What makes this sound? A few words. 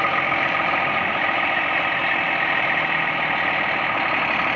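truck engine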